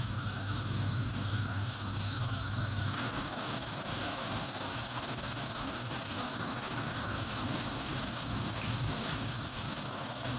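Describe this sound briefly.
Hot oil sizzling steadily around pieces of namak pare dough deep-frying in a wok.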